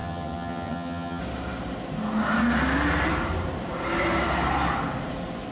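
Fadal VMC15XT vertical machining center moving its axes under power: servo motors and ball screws whirring over a low hum. There are two moves, the first about halfway in with a whine rising in pitch, the second shorter just after.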